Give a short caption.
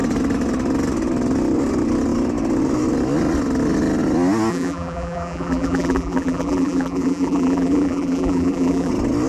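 Yamaha YZ125X 125 cc two-stroke single-cylinder dirt bike engine running hard under throttle while riding.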